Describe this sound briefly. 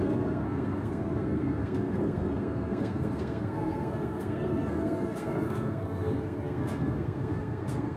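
Steady running rumble of a passenger train at speed, heard from inside the carriage, with faint steady tones above it and a few light clicks.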